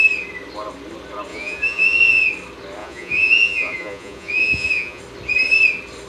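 A high whistled note repeated about once a second, six times, each note about half a second long and rising slightly before falling away.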